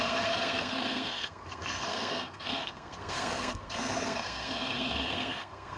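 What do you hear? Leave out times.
Lathe chisel cutting into a spinning wooden blank: a noisy scraping cut of steel on wood, broken by many short pauses.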